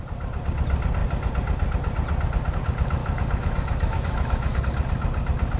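Evening field ambience over rice paddies, fading in over the first second: a dense low rumble under fast, evenly repeating chirps and a thin steady high-pitched tone.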